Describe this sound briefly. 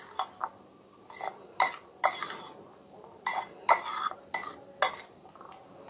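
Metal spoon stirring thick sweet soy sauce with chopped chillies in a ceramic bowl, clinking against the bowl's sides a dozen or so times at an uneven pace.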